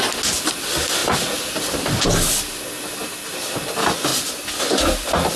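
Scattered light knocks and clicks of handling, the loudest about two seconds in and a few more close together near the end.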